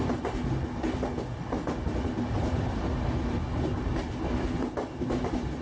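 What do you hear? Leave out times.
Electric-locomotive-hauled passenger train running along the platform: a steady hum with faint whining tones as the locomotive comes in.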